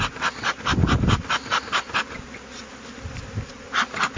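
Honeybees buzzing around an open hive, swelling loud at times, with a fast run of short puffs, about six a second, that stops a little over two seconds in.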